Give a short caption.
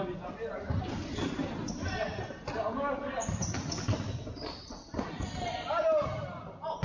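Futsal ball being kicked and bouncing on a tiled indoor court, many sharp knocks scattered through the play, echoing in a large hall. Players' shouts and calls mix in.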